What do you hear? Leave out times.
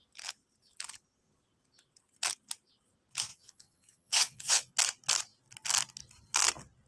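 Plastic Rubik's cube being turned by hand.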